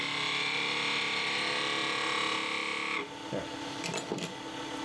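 Turning tool cutting a spinning cocobolo bottle stopper on a wood lathe: a steady scraping hiss over the running lathe. About three seconds in the cutting stops suddenly, leaving the lathe running, and a few sharp knocks follow as the tool is moved off the rest.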